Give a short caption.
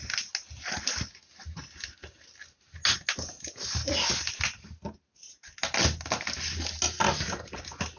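A taped cardboard parcel being opened by hand: packing tape and cardboard tearing, with the box and its packaging rustling and knocking in irregular bursts.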